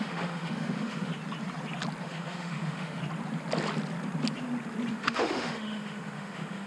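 Fishing kayak under way on a Torqeedo electric outboard: a steady low motor hum with water rushing along the hull. A few sharp clicks sound through it, and a quick falling sweep comes about two-thirds of the way through.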